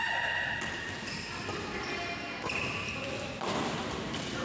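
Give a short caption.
Badminton rackets striking a shuttlecock during a doubles rally in a large sports hall.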